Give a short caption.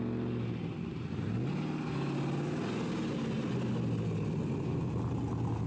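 LS2 V8 in a third-generation Camaro held at steady revs on a two-step launch limiter.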